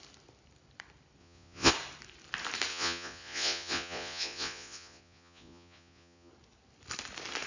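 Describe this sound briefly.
Hands kneading, pressing and stretching a large mass of glossy slime mixed with small beads.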